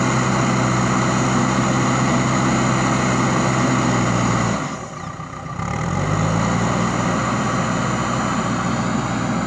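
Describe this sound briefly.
JCB 3DX Super backhoe loader's diesel engine working under load as the front bucket pushes soil.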